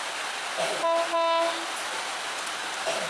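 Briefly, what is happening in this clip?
Electric locomotive horn sounding a series of blasts as the train approaches.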